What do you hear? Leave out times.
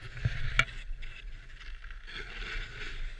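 Snowboard sliding and carving over snow, its edge scraping and hissing in surges as it turns, with wind rumbling on the camera microphone.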